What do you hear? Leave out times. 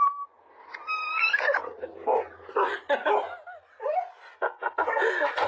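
Cat meowing.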